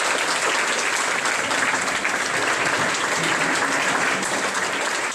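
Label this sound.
applause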